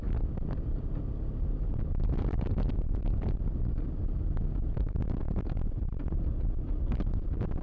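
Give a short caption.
Honda Big Red ATV's engine running under way over rough ground, its pitch dipping and rising a few times with the throttle. Short knocks and rattles are heard as the machine jolts over the ruts, with some wind on the microphone.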